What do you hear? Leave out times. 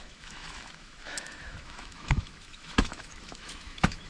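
Ice-climbing hardware on a harness rack jangling: carabiners, quickdraws and ice screws clinking as the climber moves.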